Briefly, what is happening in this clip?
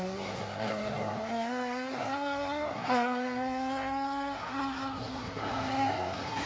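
Rally car engines driven hard, one car after another, revving up through the gears in stepped rises of pitch.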